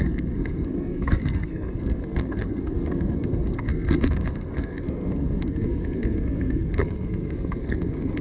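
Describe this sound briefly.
Steady low rumble of wind and road noise from riding along a city street.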